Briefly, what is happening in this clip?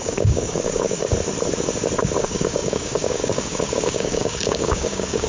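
Water bubbling and gurgling with many small pops, over a steady high hiss.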